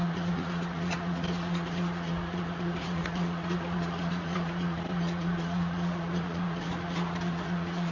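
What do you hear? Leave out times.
A sheet of paper being rolled into a cone and taped by hand: soft paper rustling with a few light clicks, over a steady low hum.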